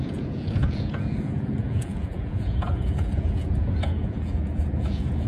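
A screwdriver working on the ignition coil's screws inside the distributor gives a few light, scattered metal clicks over a steady low rumble.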